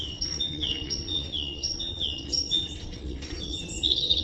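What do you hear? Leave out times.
Small songbirds singing, one repeating a quick two-note phrase over and over while other chirps break in. A faint steady low hum runs underneath.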